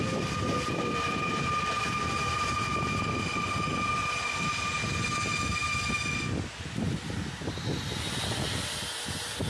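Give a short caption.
Double-deck electric regional train passing along a station platform.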